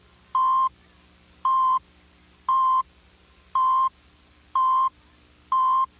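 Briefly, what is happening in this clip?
Countdown tone of a 1990s Emergency Alert System weekly/monthly test.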